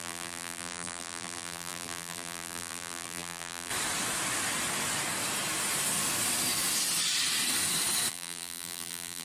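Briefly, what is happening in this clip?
Bottling line and sleeve-labeling machinery running.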